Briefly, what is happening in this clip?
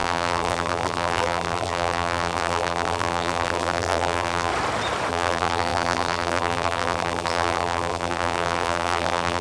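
Shallow river flowing and babbling over stones, a steady even rush of water, with a few short high chirps now and then.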